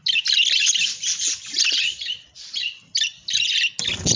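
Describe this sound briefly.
A flock of budgerigars chattering continuously, a dense, high-pitched twittering with a few short pauses.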